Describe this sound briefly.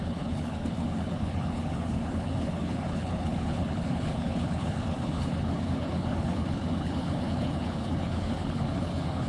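Maxxi Bimo 102L rice combine harvester running steadily, its engine and threshing machinery making a heavy, unbroken drone.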